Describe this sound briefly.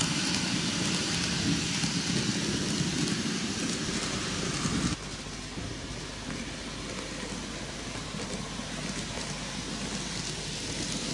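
N gauge model train, a Microace Seibu 4000 series four-car set, running on curved TOMIX cant-rail track: a hissing rattle of wheels and motor.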